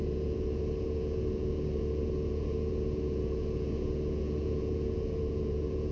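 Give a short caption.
Cessna 172M Skyhawk's four-cylinder Lycoming engine and propeller running steadily in flight, heard inside the cabin as a constant drone.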